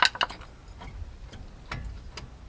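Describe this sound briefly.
Irregular sharp clicks and taps, about ten of them at uneven spacing.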